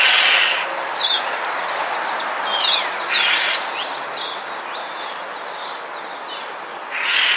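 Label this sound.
starling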